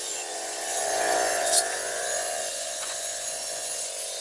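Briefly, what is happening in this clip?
Power cutting tool with a high whine.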